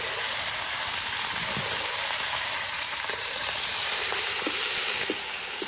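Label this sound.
frying meat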